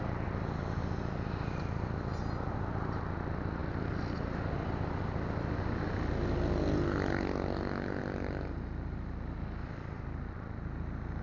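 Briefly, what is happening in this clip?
Steady roadside traffic noise over a low, even engine hum.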